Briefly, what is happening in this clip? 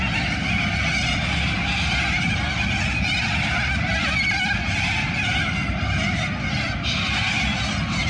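A large flock of little corellas calling together from their roost trees: a continuous din of many overlapping calls with no pauses.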